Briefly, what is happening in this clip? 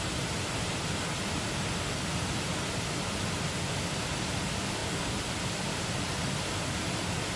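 Waterfall plunging into a pool: a steady, even rush of falling water.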